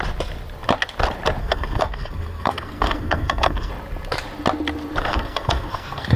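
Footsteps crunching through dry leaf litter and brush, with twigs snapping underfoot in irregular sharp cracks.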